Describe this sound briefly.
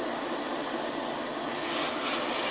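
Handheld gas torch burning with a steady hiss as its flame heats an aluminium moped-engine crankcase half, so the crankshaft and its bearing can be seated hot.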